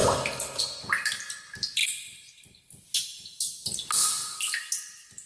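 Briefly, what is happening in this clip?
Water drops dripping irregularly into a pool in a cave, with echo.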